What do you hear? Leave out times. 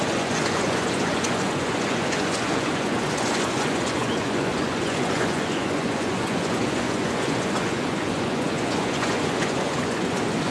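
Steady rushing of river water, an even unbroken noise.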